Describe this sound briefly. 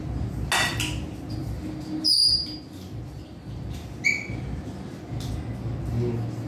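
Mussel shells and a fork clinking against metal cooking pots while mussels are eaten.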